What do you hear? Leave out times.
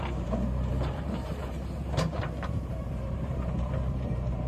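Diesel engines of a John Deere tractor and a JCB backhoe loader running steadily.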